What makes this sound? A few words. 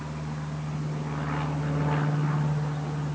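aircraft engine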